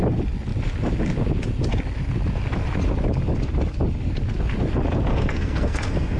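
Wind buffeting the microphone over the rumble of a mountain bike running fast down a dirt singletrack trail, with scattered sharp clicks and knocks from the bike rattling over roots and rocks.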